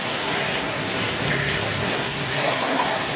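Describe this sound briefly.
Heavy tropical downpour, a steady loud hiss of rain.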